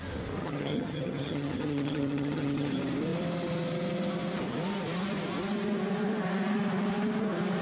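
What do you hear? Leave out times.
A starting line full of 125cc two-stroke motocross bikes revving. Several engines blip up and down over one another.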